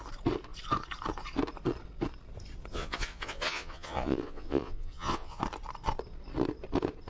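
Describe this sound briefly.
A person biting and chewing a frozen clump of crushed ice: a steady run of dense, crackling crunches.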